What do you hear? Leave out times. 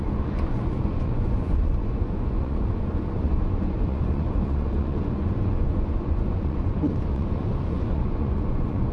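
Car driving at speed, heard from inside the cabin: a steady rumble of road and engine noise.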